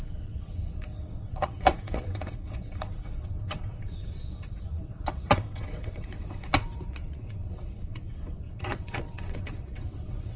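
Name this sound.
screwdriver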